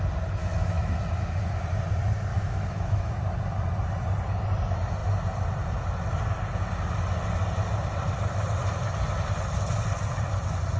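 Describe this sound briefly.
Tracked combine harvester running steadily while cutting paddy.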